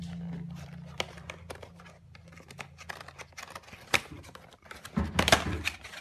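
A Shimano XT cassette's cardboard box and paper wrapping handled and opened by hand: irregular crinkling, rustling and tapping clicks, busiest and loudest about five seconds in.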